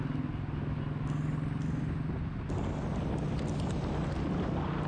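Motorcycle running on the road at speed: a steady engine drone under heavy road and wind noise.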